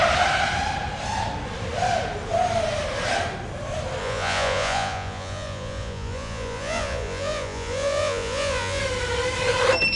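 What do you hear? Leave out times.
A 6-inch FPV quadcopter's brushless motors (Emax 2306 2400kv) and propellers whining, the pitch rising and falling constantly with the throttle as it flies.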